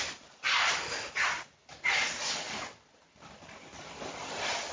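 Soft swishing on tatami mats: several brief brushes of feet in tabi socks sliding over the straw matting, with rustling clothing, as someone walks across the room. They fade to a faint rustle about three seconds in.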